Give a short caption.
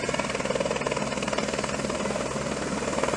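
Firefighting helicopter with a slung water bucket hovering low over a river, its rotor and engine running steadily.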